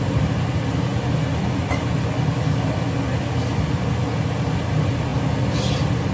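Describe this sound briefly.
Steady low rumble of kitchen background noise while a gas burner is lit.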